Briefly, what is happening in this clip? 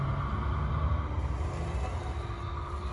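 Scale RC truck running, a low engine-like rumble that gradually fades.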